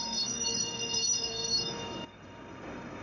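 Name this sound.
hand bell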